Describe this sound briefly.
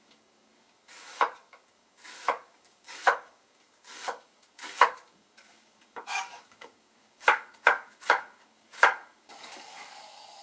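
Kitchen knife slicing through an onion onto a wooden cutting board: about a dozen separate, unhurried cuts at irregular spacing.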